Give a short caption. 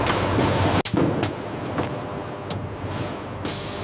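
Industrial machinery running steadily with a faint high whine at times, broken by sharp knocks and clatters at irregular moments.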